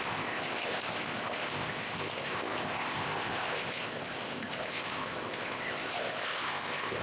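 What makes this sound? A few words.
sea water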